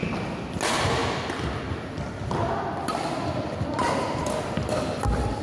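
Badminton rally: sharp hits of racket on shuttlecock and thuds of players' footwork, the loudest just after five seconds, with short squeaks of court shoes on the mat.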